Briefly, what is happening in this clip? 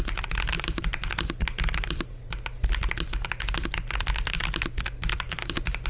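Fast continuous typing on an FL.eSports MK870 mechanical keyboard with lubed, filmed Gateron G Pro 2.0 Brown tactile switches on a polycarbonate plate. The keystrokes come as a dense stream of clicks, with a few brief pauses.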